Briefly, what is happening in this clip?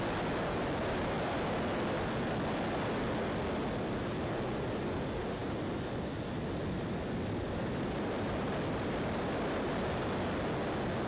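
FunCub RC model plane in flight, heard from its onboard camera: a loud, steady rush of propeller and motor noise mixed with wind over the microphone.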